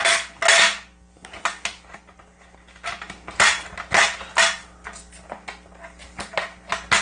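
Abenaki aluminium roll table being assembled: the slatted aluminium top and frame poles clack as the poles are snapped into the slots under the top and the slats are pressed down. Sharp metallic clicks and knocks come in three clusters, near the start, around the middle and near the end.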